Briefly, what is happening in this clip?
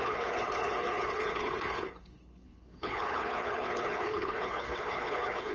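Electric citrus juicer's motor spinning the reamer cone as an orange half is pressed onto it.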